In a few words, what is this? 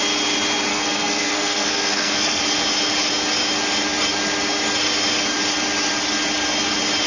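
cordless drill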